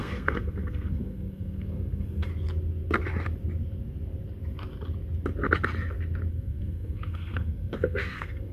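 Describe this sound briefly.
Plastic toy pizza slices and a plastic spatula clicking and scraping against a plastic toy pan as the slices are lifted off, with scattered sharp clicks and short crackles.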